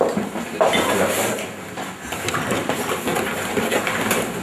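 Rustling and light knocks of papers and a cardboard ballot box being handled, with one sharp click just under a second in.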